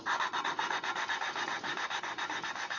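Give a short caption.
A valve being hand-lapped into its seat on a Honda F20C cylinder head: a suction lapping stick is spun rapidly back and forth between the palms, grinding the valve face against the seat in fine cutting paste with a fast, even rasp.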